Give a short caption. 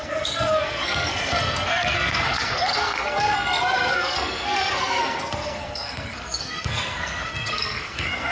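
Live basketball game on a gym's hardwood court: a ball bouncing as players dribble, sneakers squeaking in short chirps, and voices of players and crowd throughout.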